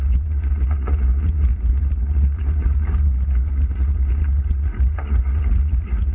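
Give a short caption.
Mountain bike ridden fast down a rough dirt trail, heard from a bike- or helmet-mounted action camera: a steady, loud low rumble of wind buffeting the camera's microphone.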